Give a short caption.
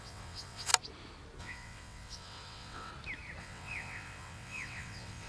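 Birds chirping and calling.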